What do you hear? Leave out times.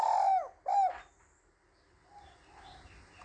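Spotted dove cooing.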